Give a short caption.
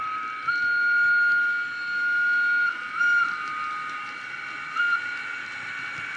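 Recorded DCC sound from a LokSound decoder in a Heljan ES1 model electric locomotive, played through the model's small speaker. A steady electric running hum carries throughout.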